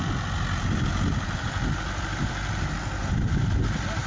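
Diesel engines of two Mahindra 575 DI tractors, four-cylinder, running at low speed as the tractors pull slowly side by side with rotavators mounted. A steady low throb swells louder for a moment about three and a half seconds in.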